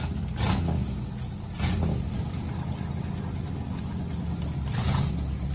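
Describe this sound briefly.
Pickup truck engine revving hard in repeated surges as the truck claws up a steep muddy creek bank, easing off between pushes.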